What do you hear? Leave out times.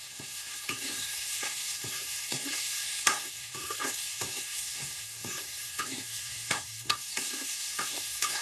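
Onions and spices frying in oil in a metal wok, sizzling steadily while a metal ladle stirs and scrapes the pan.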